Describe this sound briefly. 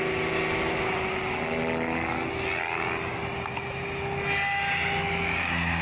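Mikado Logo 480 electric RC helicopter flying 3D aerobatics: a steady motor whine and rotor buzz that swells and fades, with a few sweeps in pitch as it turns and passes.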